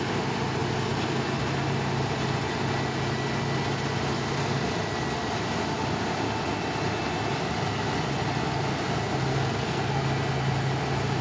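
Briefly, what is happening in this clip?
New Holland CX combine harvester working a wheat field.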